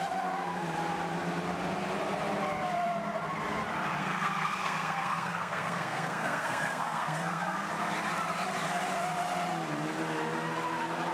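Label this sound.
race cars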